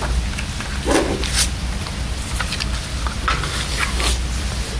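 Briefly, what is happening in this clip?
Pages of a paper CD booklet being turned and pressed flat by hand: scattered soft paper rustles and light taps.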